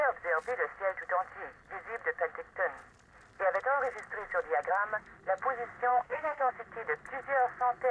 Dominion Radio Astrophysical Observatory Okanagan-Similkameen D, BC, Canada - Introduction at the gate
An observatory hidden in the mountains, discovered by accident during a drive through Canada.
One can visit the site alone by walking around outside the facility, thanks to a series of weather-worn boxes that playback audio recordings in French-Canadian or English explaining the history of the now closed observatory.
This is one of the first boxes near the entrance of the place.
23 July 2011, 15:00